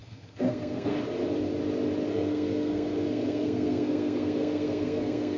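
A steady machine hum that switches on with a click about half a second in, runs evenly, and cuts off shortly before the end.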